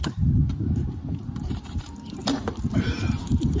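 Two beer cans being shotgunned: a sharp pop as a can is cracked open, a couple of seconds of fast gulping, then a thunk about two and a half seconds in as an emptied can hits the ground. The thunk sounds like there is still beer left in the can.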